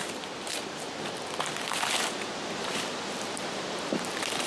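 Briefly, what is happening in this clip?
Bark being peeled off a freshly felled log by hand tool.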